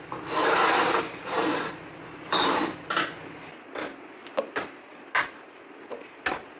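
Glass storage jars being handled at a kitchen cabinet: a rubbing, sliding noise as they are taken down, a knock, then several sharp clinks and taps as jars and their lids are set down and touched.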